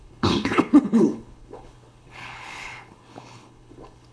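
Breathy gasps and heavy breathing from people gulping tea through straws. There is a loud wheezy burst about half a second in, then a softer hiss of breath a couple of seconds later.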